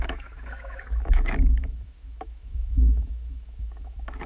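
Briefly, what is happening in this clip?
Muffled underwater water noise picked up through a camera's waterproof housing.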